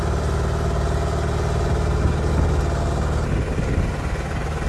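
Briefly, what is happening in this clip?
An engine running steadily with a constant low hum.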